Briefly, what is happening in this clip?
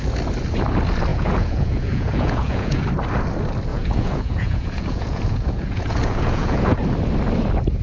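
Wind buffeting a rider-mounted camera's microphone and knobby mountain-bike tyres rumbling over a gravel dirt trail at speed, with frequent short knocks and rattles from the bike over bumps.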